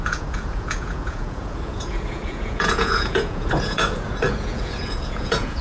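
Metal clinks and knocks of a propane furnace's burner tube being handled and slid into the furnace's steel side inlet, where retaining bolts hold it. A few light clicks at first, then a cluster of sharper knocks about three to four and a half seconds in and one more near the end.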